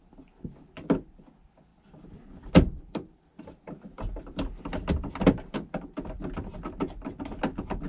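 Screwdriver working the terminal screw of a 30 amp circuit breaker in a metal panel: a few sharp knocks, then from about four seconds in a long run of quick small clicks as the screw is turned.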